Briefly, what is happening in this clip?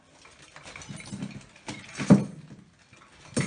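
Handling noises from a small plastic bag and the objects in it.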